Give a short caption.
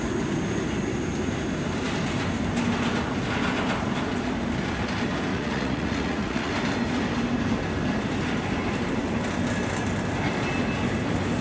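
A tank-wagon freight train rolls slowly into the station, its wheels clattering over the rail joints and growing louder as the wagons come alongside. A faint high squeal, typical of brakes, comes from the train as it slows to stop in the station.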